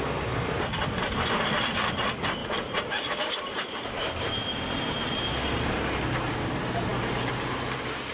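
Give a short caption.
Mercedes-Benz Unimog U 5023's diesel engine running steadily at low revs as the truck crawls off-road.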